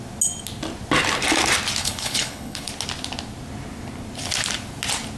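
Small plastic zip bag of mounting screws and parts crinkling as it is handled, in two spells, with a short clink of metal parts about half a second in.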